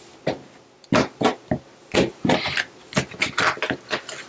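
A deck of tarot cards being cut into piles and set down on a tabletop: a dozen or so irregular taps and soft slaps of card stacks against the table and each other.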